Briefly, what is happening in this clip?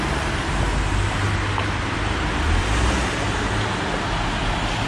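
Road traffic on a city street: a steady rumble of passing cars.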